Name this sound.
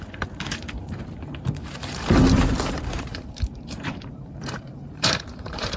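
fabric roll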